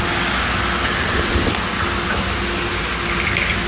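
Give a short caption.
Claas Lexion 760 TT combine harvester running steadily while it harvests maize and unloads shelled kernels through its auger spout into a trailer: a constant engine drone under a dense, rain-like hiss of grain pouring.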